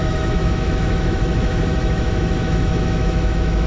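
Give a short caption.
A steady mechanical drone: a loud low rumble with several constant humming tones above it, neither rising nor falling.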